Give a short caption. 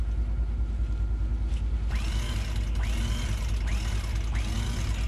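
Steady low rumble of the sailboat under way.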